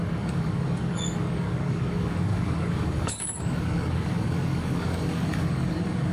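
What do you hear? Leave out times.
Workshop machine motors running with a steady low hum.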